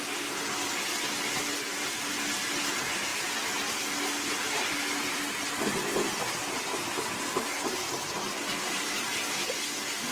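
Spicy Korean-style sauce with fried garlic sizzling steadily in a hot pan, a wooden spoon stirring through it now and then.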